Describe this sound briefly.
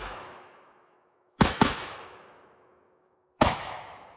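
AR-style semi-automatic rifle fired at steel targets.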